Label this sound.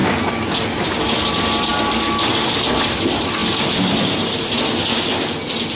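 metal shredder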